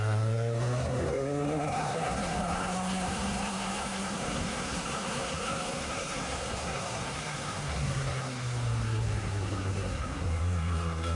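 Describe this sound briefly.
Kawasaki Ninja ZX-25R's 250 cc inline-four engine heard from the rider's seat at low road speed, its pitch rising and falling with the throttle several times.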